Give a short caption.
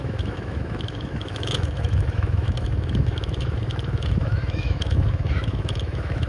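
Small motorcycle engine running steadily at low speed: a continuous low rumble while it moves along a dirt track.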